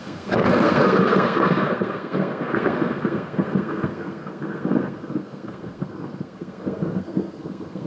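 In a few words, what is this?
thunder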